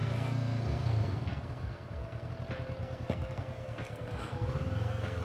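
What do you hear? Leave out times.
Honda CB500F's 471cc parallel-twin engine running at low speed.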